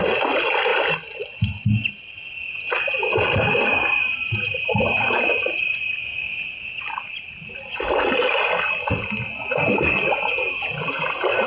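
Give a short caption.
A hooked fish thrashing and splashing at the water's surface in irregular bursts as it is played in on a fishing rod toward the bank. A steady high-pitched drone runs underneath.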